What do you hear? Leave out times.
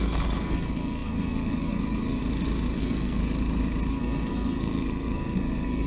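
Riding garden tractor with a rear-mounted rototiller, engine running loud and steady, with a thin steady whine.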